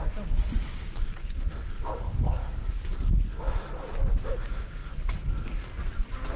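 Wind buffeting the microphone and the low rumble of a mountain bike rolling over a rough dirt track, in irregular gusts, with a voice calling briefly near the end.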